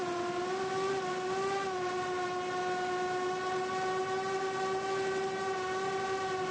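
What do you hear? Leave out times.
Four-inch FPV quadcopter's HGLRC 1303.5 4500kv brushless motors and propellers whining at a steady cruise pitch, dipping and rising slightly several times as the throttle shifts.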